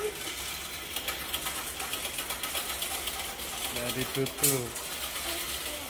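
Bank coin deposit machine taking in coins from its tray and counting them: a fast, even mechanical rattle of coins running through it. A voice speaks briefly about two thirds of the way in.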